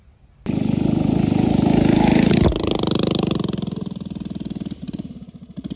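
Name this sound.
small engine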